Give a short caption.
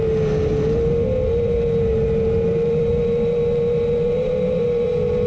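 Propeller motor of a camera-carrying remote-controlled aircraft running at a steady cruise, a constant hum whose pitch wavers only slightly, with wind rushing over the onboard microphone.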